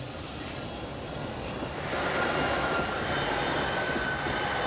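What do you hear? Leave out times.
Glattalbahn low-floor electric tram approaching and passing close by over a level crossing.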